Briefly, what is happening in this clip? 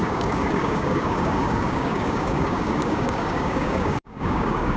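Shallow river rushing steadily over rocks.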